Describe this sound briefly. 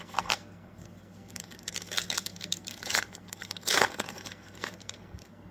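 A trading-card pack's plastic wrapper crinkling as it is handled and torn open, in a run of sharp crackly rustles.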